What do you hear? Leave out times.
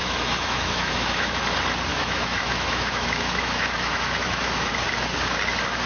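Animal-feed pellet mill running steadily under load as it pushes out pellets, a constant mechanical drone with a rattle.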